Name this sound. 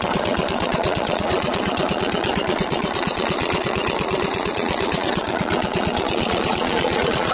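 diesel engine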